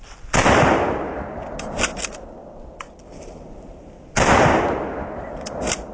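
Two rifle shots from a 1943 Mosin M38 carbine in 7.62×54mmR, about four seconds apart, each trailing off in a long echo. After each shot comes a quick series of metallic clacks as the bolt is worked to eject the case and chamber the next round.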